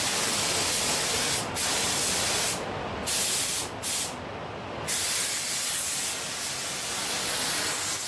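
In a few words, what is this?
spray gun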